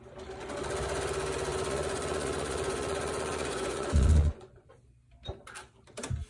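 Domestic sewing machine stitching a paper-pieced seam, picking up speed in the first second and then running at a steady fast rate. It stops about four seconds in with a loud, low thump, and a couple of sharp clicks follow.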